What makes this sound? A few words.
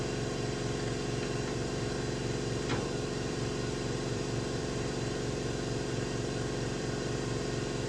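wrench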